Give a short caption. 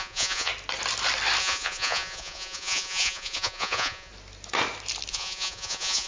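Thin wrapping crinkling and rustling as it is pulled off an earbuds' charging case by hand.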